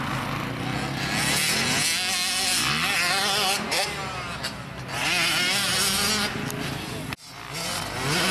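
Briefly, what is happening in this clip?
Dirt bike engines revving hard and easing off, their pitch rising and falling as the bikes ride a muddy off-road track.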